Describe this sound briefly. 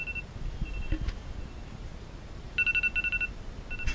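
Phone alarm going off.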